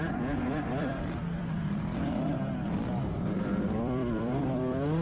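Dirt bike engine heard close up from on board while racing, its revs rising and falling again and again as the throttle is worked, climbing higher about four seconds in.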